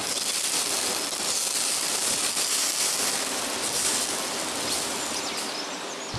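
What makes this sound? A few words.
grill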